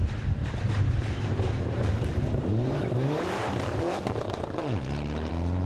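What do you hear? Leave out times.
Rally car engines being driven hard flat out, the pitch climbing and dropping again and again through gear changes, in about three separate passes broken by sudden cuts.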